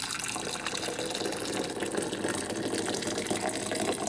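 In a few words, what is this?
pouring liquid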